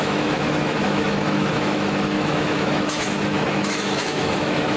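Clay-brick extruder running, pushing the column of clay out through its die with a steady mechanical hum of several low tones under a broad machine noise. There are brief hissy patches about three and four seconds in.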